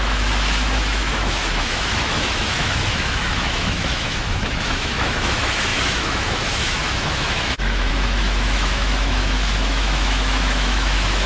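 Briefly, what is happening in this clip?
Steady rush of wind and road noise on a microphone mounted on the outside of a slowly moving 4x4: tyres rolling over wet gravel and mud under a low engine rumble.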